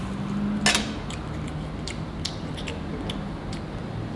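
Metal spoon and fork clinking against a ceramic plate while eating: one sharp clink about a second in, then a few lighter taps.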